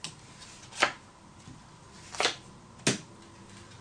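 Playing cards dealt one at a time onto a cloth-covered table: four short, light slaps at uneven intervals as the cards are flicked off the deck and land face down.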